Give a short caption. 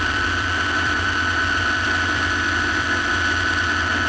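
Light turbine helicopter heard from inside the cockpit: a steady high turbine whine over a low drone from the engine and rotor as it comes in and sits running on the ground.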